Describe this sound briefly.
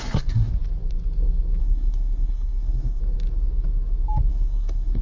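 Car engine idling, a steady low hum heard inside the cabin.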